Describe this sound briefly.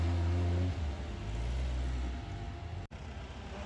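Modified off-road 4x4 engines revving under load as the vehicles climb a muddy trail.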